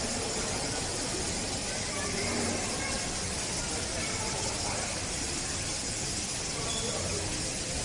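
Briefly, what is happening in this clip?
Indistinct voices of people talking in the background over a steady hiss, with no single sound standing out.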